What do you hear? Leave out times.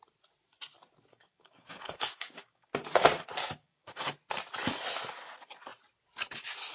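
Cardboard box being opened by hand: flaps and panels scraping and rubbing in irregular stretches.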